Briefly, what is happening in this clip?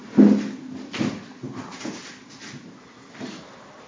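Handling noise while a large gong is unpacked: a run of rubbing and bumping.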